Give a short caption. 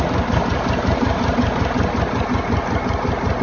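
Volvo T 230 tractor engine running steadily, an even, rapid beat that does not change pace.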